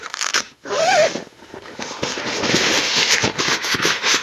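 Zipper on a tent's nylon rain fly being unzipped to open the vestibule door, in a few rasping pulls with the longest near the end, along with rustling of the fly fabric.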